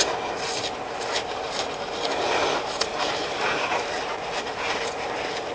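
Paring knife scraping and lifting the skin off a hot boiled potato held in a paper towel: quiet, irregular scraping with soft paper rustling and small clicks.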